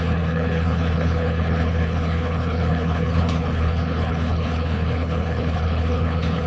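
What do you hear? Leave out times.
Komatsu PC200 long-arm excavator's diesel engine running steadily as it digs, a constant low drone with even overtones.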